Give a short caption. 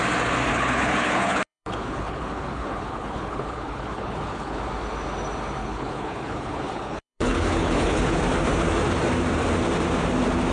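Street traffic noise.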